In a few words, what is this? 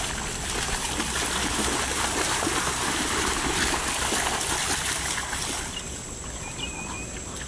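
water splashing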